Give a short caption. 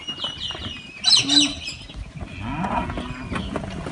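Cattle mooing several times.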